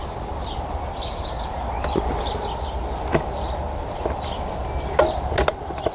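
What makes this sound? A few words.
rifle bolt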